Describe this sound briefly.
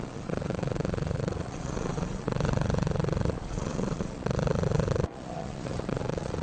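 Domestic cat purring steadily.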